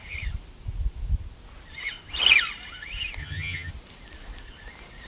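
Birds calling in short, wavering phrases, with the loudest call about two and a half seconds in.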